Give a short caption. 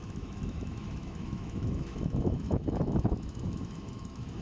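Low steady rumble of vehicles on a city street.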